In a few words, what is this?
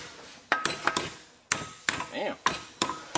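hammer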